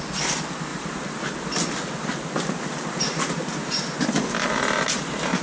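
Footsteps and creaks across a debris-strewn floor inside a wrecked railcar, with scattered light clicks and knocks and one sharper knock about five seconds in.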